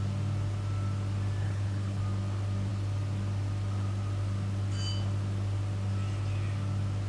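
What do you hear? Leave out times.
Steady low electrical hum under a constant hiss, with faint dialogue now and then from the dubbed drama playing over the room's speakers.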